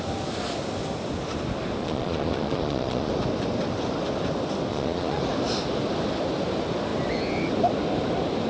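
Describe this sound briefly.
Ocean surf breaking and washing up a sandy beach: a steady, even rush of waves.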